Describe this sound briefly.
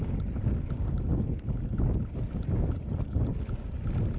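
Wind buffeting the microphone.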